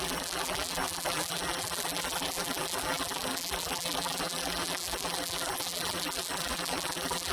Krumhornet, Östersund, Sverige - Krumhornet backyard
The wind in the trees. Birds busy. Definitively more than two, maybe four, more?
The calmness. The waves of winds coming and going. It´s not warm, but neither cold. Good I have a jacket on. That tree in the middle, why has it that leaning pole? The common fields behind. Children must love it here. But not today. There´s a plane in the sky. With people. Where do they come from? Tourists, going to the high mountains? Focused listening, global listening. I lose my focus often. It is calm and safe here. More warm inside of course, but I will come back there soon. Good with the air here in Jämtland. Breathing the air from the mountains. Good. Keep doing it. Listening. Recording. Now waves again. Am I at the sea? The crow reminds me not. But definitely calm waves. Of wind. In the trees.
Jämtlands län, Norrland, Sverige, 30 July, 14:11